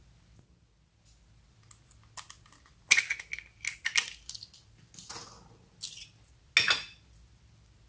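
Clear slime being worked by hand, giving a run of sharp clicks and crackling pops, with a longer crackle about six and a half seconds in.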